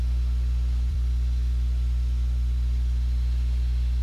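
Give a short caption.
Steady low electrical hum with faint hiss, unchanging throughout.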